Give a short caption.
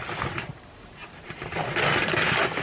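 Takeout packaging being handled while food is unpacked.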